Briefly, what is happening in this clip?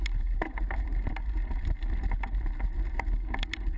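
Mountain bike rolling fast over a dirt singletrack trail, heard from a camera mounted on the rider or bike: a steady low rumble of wind and motion on the microphone, with frequent sharp rattles and clicks as the bike jolts over bumps.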